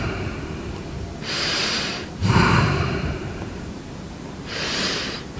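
A man breathing slowly and deeply while holding a seated forward fold: faint, long breaths in and out, about two full breaths.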